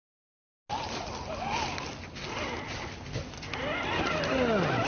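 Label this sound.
RC car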